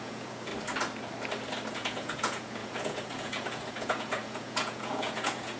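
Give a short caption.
Typing on a computer keyboard: uneven runs of keystroke clicks with short pauses between them, over a low steady hum.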